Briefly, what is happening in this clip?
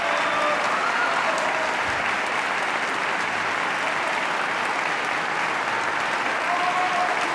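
Audience applauding steadily at the close of a soprano aria, with a few voices calling out from the crowd now and then.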